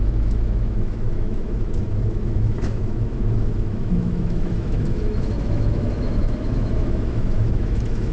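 Kei truck driving, heard from inside the cab: a steady low rumble of engine and road noise.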